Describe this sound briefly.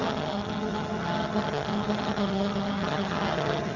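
DJI quadcopter's motors and propellers whining close up, as heard from the camera it carries, several pitches wavering up and down together as the motor speeds change while it maneuvers.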